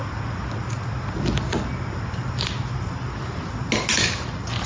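Strips of heavy-duty tape being cut and handled: a few light clicks, then a short rasping burst about four seconds in and a softer one near the end.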